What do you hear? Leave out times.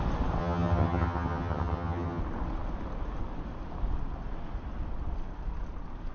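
Steady low rumble of a bicycle riding over a brick-paved street.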